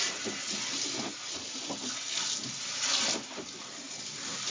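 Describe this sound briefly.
Sea water sloshing and splashing against the hull of a small boat, rushing in uneven surges that swell and ease.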